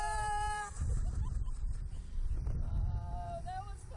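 A woman screaming on a Slingshot reverse-bungee ride: one long held scream at the start, then a shorter rising cry near the end. Wind rumbles on the microphone throughout.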